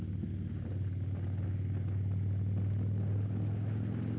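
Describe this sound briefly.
Harley-Davidson Fat Bob's V-twin engine through a KessTech ESM3 exhaust in legal mode, heard from a helmet-mounted camera while riding.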